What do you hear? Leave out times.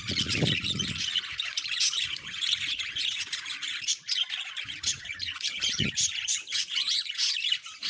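A flock of budgerigars chattering and warbling steadily, a dense stream of chirps and squawks, with a few low thumps mixed in.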